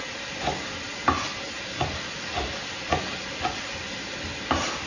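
Kitchen knife tapping faintly on a wooden cutting board while dicing tomatoes, about eight slightly uneven taps, roughly two a second.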